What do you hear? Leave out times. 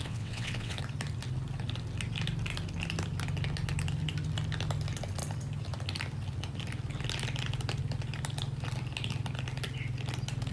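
Many cats crunching dry kibble at once: a dense, continuous patter of small overlapping crunches and clicks over a steady low hum.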